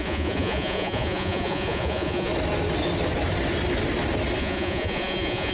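Loud, steady rolling noise of freight-train autorack cars passing, their steel wheels running over the rails.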